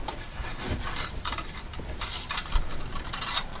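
Fish wire scraping and rubbing against the metal of a car's frame rail as it is fed through the holes, in short irregular scratchy strokes that come thicker in the second half.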